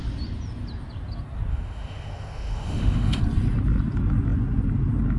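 Outdoor roadside ambience: a low wind rumble on the microphone that grows louder about halfway through, with a few faint bird chirps.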